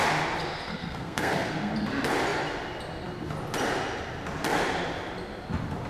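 Squash rally: the ball is struck by rackets and hits the court walls, about six sharp strikes a second or so apart, each ringing in the enclosed court.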